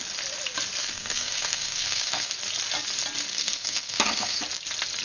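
Chopped garlic and green chillies sizzling and crackling in hot mustard oil in a kadhai, the tadka for the dish, with a spatula stirring and scraping the pan now and then.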